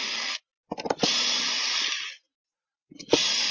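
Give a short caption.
Cordless drill backing screws out of a hardboard crate lid.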